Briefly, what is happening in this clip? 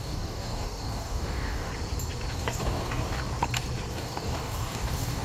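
Scattered light knocks and clicks of a dog's paws and nails on the wooden planks of an agility dog walk and A-frame, over a low steady rumble.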